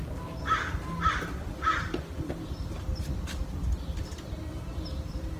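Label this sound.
animal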